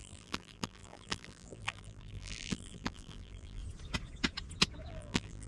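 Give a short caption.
A long-handled digging tool jabbed into rocky soil to dig a post hole.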